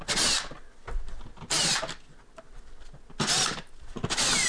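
Drill with a Phillips bit backing screws out of a cab roof cover. It runs in four short bursts, each well under a second.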